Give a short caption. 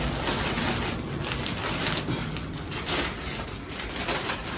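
Clear plastic garment bag rustling and crinkling in irregular bursts as it is handled and a jacket is pulled out of it.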